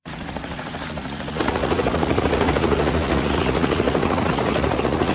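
Helicopter flying low overhead: its rotor beats rapidly over a steady engine tone, and it gets louder a little under one and a half seconds in.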